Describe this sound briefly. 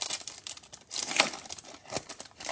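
Cardboard trading-card box and its packs being opened by hand: rubbing and tearing of cardboard and wrapping with scattered sharp clicks.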